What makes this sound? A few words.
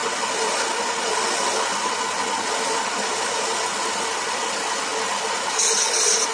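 wood lathe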